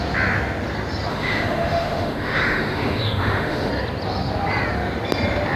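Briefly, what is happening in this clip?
A flock of crows cawing faintly.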